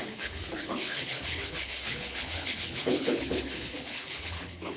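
Sandpaper rubbed by hand back and forth over the edge of a wooden board: quick, repeated scratchy strokes. A brief louder sound comes about three seconds in.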